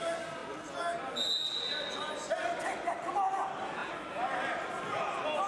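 Spectators' voices shouting and talking over each other in a gymnasium crowd at a wrestling match. About one and a half seconds in, a steady high tone sounds for about a second.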